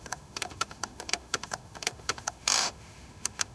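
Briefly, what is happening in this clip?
Irregular, rapid plastic clicking from a Hubsan X4 Pro (H109S) radio transmitter's joysticks and switches being worked by hand during stick calibration.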